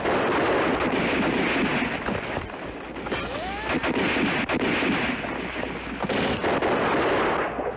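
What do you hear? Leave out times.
Film battle soundtrack.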